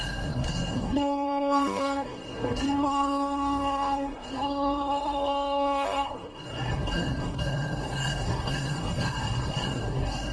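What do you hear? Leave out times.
ALCO diesel switcher locomotive running steadily as it rolls slowly along the track.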